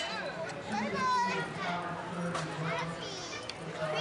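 Mixed chatter of adults' and children's voices, none clear enough to make out as words, over a steady low hum.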